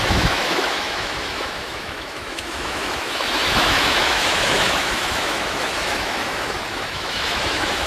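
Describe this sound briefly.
Ocean surf.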